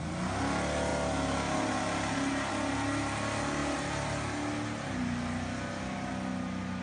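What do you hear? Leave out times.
Drag-race car engines revving hard and accelerating away down the strip, in several short runs cut together, with crowd voices underneath.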